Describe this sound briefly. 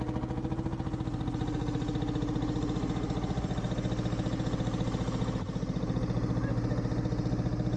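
Old Lanz tractor engine running steadily with a rapid, even pulse. Its speed shifts slightly a few times as the tractor is driven slowly.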